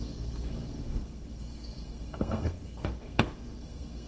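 Steady background of insects chirping. A few short clicks and knocks come about two and a half to three and a half seconds in, the last one the loudest.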